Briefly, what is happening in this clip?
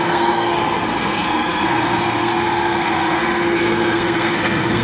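Airbus A330-300's General Electric CF6 turbofans idling as the airliner taxis past, a steady engine whine.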